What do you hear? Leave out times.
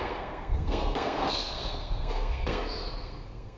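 Squash rally.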